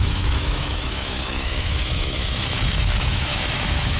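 Radio-controlled T-Rex 500 class model helicopter hovering low as it comes in to land: a steady high-pitched motor and rotor whine over a low rumble.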